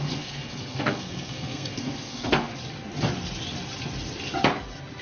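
Water running from a kitchen tap as carrots are rinsed, with four short knocks against the sink.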